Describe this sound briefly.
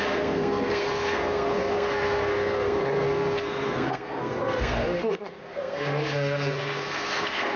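Pet grooming dryer blowing air through its hose onto a dog's coat: a loud, steady rush of air with a motor hum.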